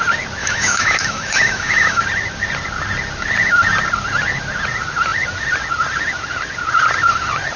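Frogs croaking in a continuous warbling chorus on a summer night by a river, with a couple of faint clicks about half a second in.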